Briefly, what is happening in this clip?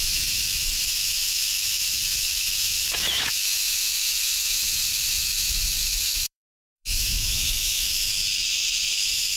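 Rattlesnake rattling.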